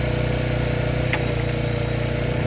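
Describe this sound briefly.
Engine of a small off-road vehicle running steadily at an even speed as it drives along a dirt trail, with a thin steady whine above the hum.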